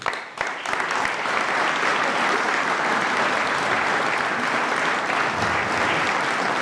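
Audience applause: a few scattered claps at first, filling out into steady clapping after about a second.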